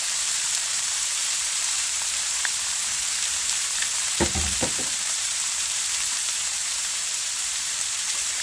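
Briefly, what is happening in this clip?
Chicken thighs and buttered green beans frying on a Blackstone steel flat-top griddle: a steady hiss of sizzling.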